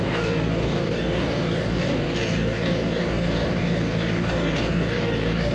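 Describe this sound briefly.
Arbos 3055 tractor's diesel engine running steadily under load while pulling a disc harrow, heard from inside the cab.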